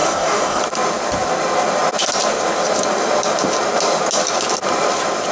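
A screwdriver and hands working on the plastic handle housing of a portable bandsaw that is not running, giving a few light clicks and scrapes over a steady faint background noise.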